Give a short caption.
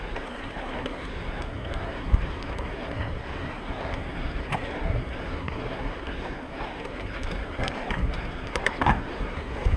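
Mountain bike ridden over a dirt track: tyres rumbling on the ground and the bike rattling, with wind buffeting the microphone.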